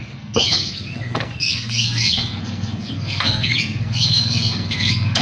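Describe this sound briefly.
Flock of lovebirds chirping and chattering continuously in short, rapid high calls.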